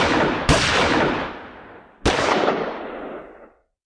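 Three gunshots, the second less than a second after the first and the third about a second and a half later, each followed by a long echoing tail.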